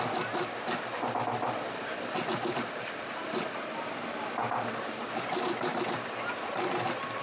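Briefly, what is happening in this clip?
Industrial single-needle sewing machine stitching suede sheepskin in short bursts.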